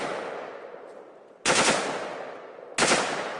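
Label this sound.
rifle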